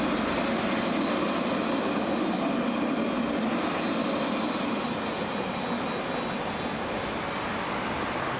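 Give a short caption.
Steady city road traffic.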